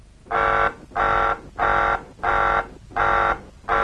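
Spaceship alarm buzzer sounding in a row of six even pulses, about one and a half a second, starting about half a second in. It is an alert aboard the ship following the order to intercept the missile.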